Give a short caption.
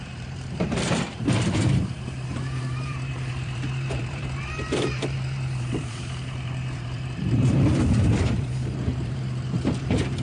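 Pickup truck engine idling steadily.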